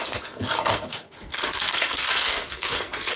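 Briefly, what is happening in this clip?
Small plastic toy parts clicking and rattling as a plastic toy locker is unlocked with its little plastic key and its compartment doors are opened by hand.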